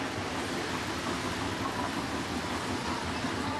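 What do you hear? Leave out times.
Electric model trains running past close by, a steady rattle of wheels on the track.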